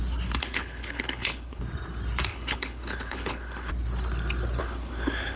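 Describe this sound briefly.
Paper and plastic being handled: a VHS tape's paper insert rustling and a clear plastic clamshell case clicking and tapping.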